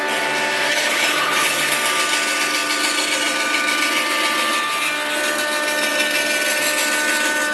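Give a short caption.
Metabo band saw running and cutting through a wooden scabbard blank: a steady whine of several tones over a hiss.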